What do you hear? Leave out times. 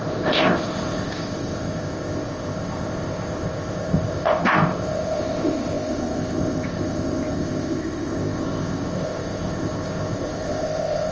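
Komatsu PC200LC hydraulic excavator's diesel engine running steadily as it digs and swings, its pitch shifting a few times under the working load. It is broken by several sharp clanks from the machine.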